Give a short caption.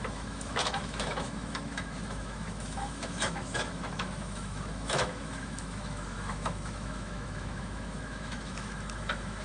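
JCB backhoe loader's diesel engine running steadily under load while it digs into the hillside, with irregular sharp clanks and knocks from the working bucket and soil and stones.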